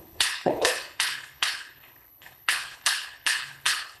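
A rapid series of about ten sharp cracks, each ringing briefly in a small room, in two runs with a short pause near the middle; a couple of duller thuds come in the first second.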